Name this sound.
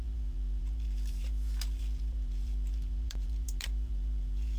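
computer mouse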